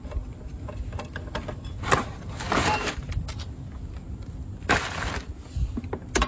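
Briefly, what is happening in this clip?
Socket wrench on a long steel extension working the bolts of a Suzuki Address V125G scooter's transmission case, making runs of quick small metal clicks and clinks.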